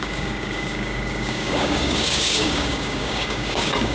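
Cab of an electric city bus at a standstill: a steady hum with a faint high whine, a few sharp clicks from the dashboard switches and buttons, and a short hiss about two and a half seconds in.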